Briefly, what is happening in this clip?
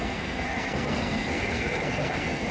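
Freight train wagons rolling past close by: a steady rumble of steel wheels on rail, with wheel knocks over rail joints repeating in an even clickety-clack rhythm.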